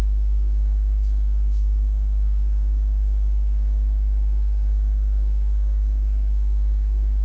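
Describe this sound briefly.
Steady low electrical hum with a stack of overtones, mains hum picked up by the recording microphone.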